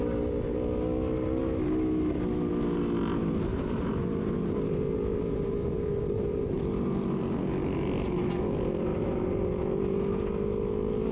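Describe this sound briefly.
Motorcycle engine running under way.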